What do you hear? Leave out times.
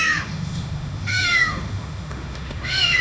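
Kitten meowing repeatedly.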